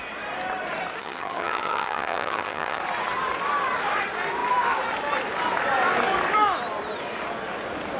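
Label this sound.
boxing bell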